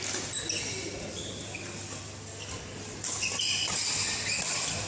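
Badminton rally: sneakers squeak in short chirps on the court mat, and about three seconds in a racket strikes the shuttlecock three times in quick succession with sharp cracks.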